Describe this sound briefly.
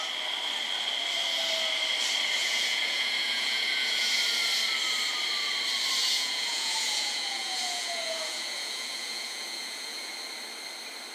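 JR West 227 series electric train's VVVF inverter whine falling steadily in pitch as the train slows to a stop, with steady high tones above it.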